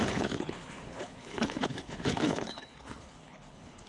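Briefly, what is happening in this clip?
Small plastic odds and ends (pens, tubes, trinkets) rattling and clattering in a clear plastic storage tote as it is handled and rummaged through with a gloved hand, in several separate bursts.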